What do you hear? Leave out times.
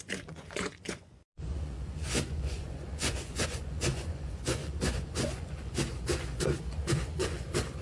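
Thick slime being poked, pressed and squeezed by hand: a run of sticky clicks, squelches and small pops of trapped air.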